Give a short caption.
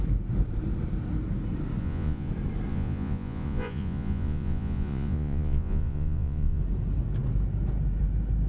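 Road traffic: a steady, heavy low rumble of vehicle engines and road noise, with horns tooting a few times.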